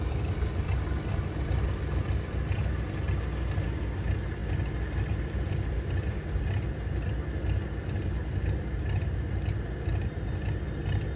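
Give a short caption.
A large diesel engine running steadily at low speed, a continuous low drone with no break.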